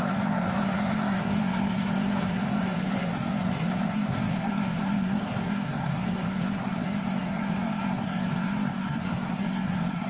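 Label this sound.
tractor engine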